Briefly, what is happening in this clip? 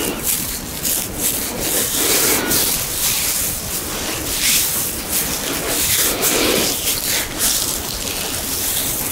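Fingers working cleanser through a man's beard and over his skin: a soft, continuous rubbing and rustling of hands in beard hair, full of tiny crackles.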